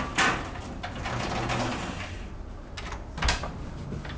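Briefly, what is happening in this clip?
Metal security gate and front door being unlocked and opened.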